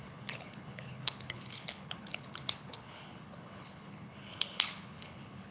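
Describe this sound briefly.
Plastic joints of a small Transformers toy clicking and snapping as its parts are twisted and folded by hand to transform it: scattered sharp clicks.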